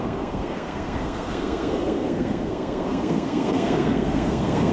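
Ocean surf washing up a sandy beach, with wind buffeting the microphone; the wash swells louder near the end.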